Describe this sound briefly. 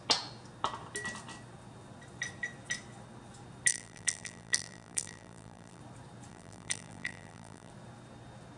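Irregular clinks and taps of a kitchen utensil knocking against a stainless steel bowl, a plastic canning funnel and a glass canning jar as pork chunks are loaded into the jar, coming in quick runs of several knocks, some ringing briefly.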